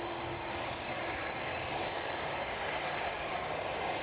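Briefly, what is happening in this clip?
Boeing 747-400's GE CF6-80C2 turbofan engines running at low taxi power as the jet rolls past: a steady high-pitched whine over a broad rushing roar.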